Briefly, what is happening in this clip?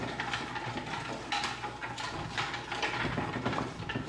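Team draw slips being stirred by hand inside a large metal pot: continuous rustling and scraping with many small clicks against the pot.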